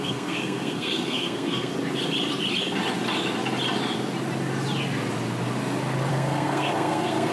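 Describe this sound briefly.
British shorthair cat chattering at birds.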